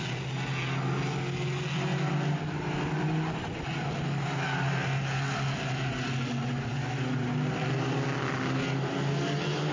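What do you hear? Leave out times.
Several banger racing cars' engines running hard around an oval track, many overlapping engine notes rising and falling as the cars accelerate and ease off, over a steady low drone.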